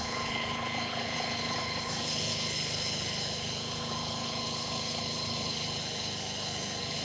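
Honda VFR400 NC24's V4 engine running steadily at a fast idle of about 3000 rpm, its carburettors out of balance while they are being synchronised.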